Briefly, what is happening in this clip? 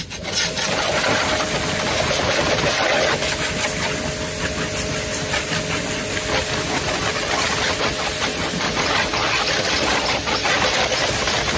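Small Yamasu electric pressure washer running: its pump motor hums steadily under the hiss of the high-pressure water jet spraying onto a motorcycle.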